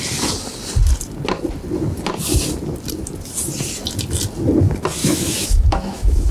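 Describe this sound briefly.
Roasted vegetable cubes sliding and tumbling off a metal sheet pan into a stainless steel stockpot.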